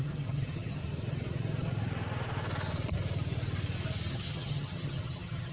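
A motor vehicle engine passing by, its rumble growing louder to a peak about halfway through and then fading, with a single sharp click just after the peak.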